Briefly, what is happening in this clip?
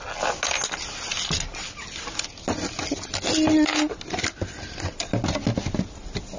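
Small metal screws clinking and jingling as they are handled and dropped, with scattered clicks and knocks of hardware against wood.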